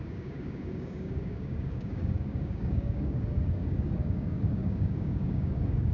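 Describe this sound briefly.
Boeing 787-8 cabin noise heard from a window seat: a steady hum with faint steady tones.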